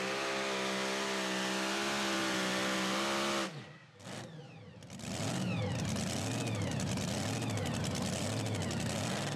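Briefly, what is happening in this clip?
Supercharged engine of a super modified two-wheel-drive pulling truck running hard at full throttle as it drags the sled, its pitch wavering through the pull.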